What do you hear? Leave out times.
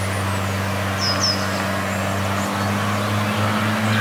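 Cessna 185 Skywagon's engine and propeller droning with a steady low tone on its takeoff run, growing steadily louder as the plane comes closer.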